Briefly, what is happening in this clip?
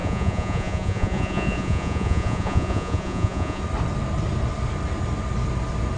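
CTA Brown Line elevated train running along the track, heard from inside the car: a steady low rumble with a steady high whine over it and a few sharp clicks from the wheels.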